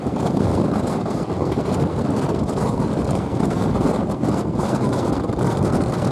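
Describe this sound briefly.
Steady rumble of a moving passenger train with heavy wind buffeting on the microphone, recorded leaning out from the side of the coach.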